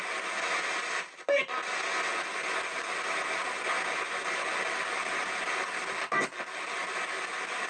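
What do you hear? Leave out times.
P-SB7 spirit box sweeping radio stations in reverse through stereo speakers: a steady hiss of static with brief snatches of broadcast sound.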